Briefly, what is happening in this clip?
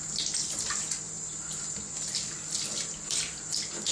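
Tap water running into a shallow bathtub.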